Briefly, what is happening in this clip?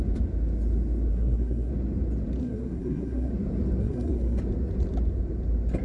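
Steady low rumble of a vehicle driving along a rough rural road, engine and road noise, with a few short knocks scattered through it.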